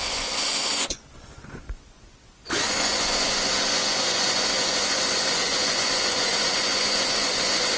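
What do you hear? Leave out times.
Makita cordless drill boring into a rust-seized steel parallel pin on a tractor PTO lever, drilled because the pin will not punch out.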